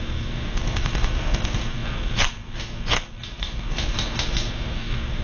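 Airsoft electric guns firing: a quick burst of rapid clicking shots about half a second in, two loud sharp cracks about halfway through, then scattered single shots.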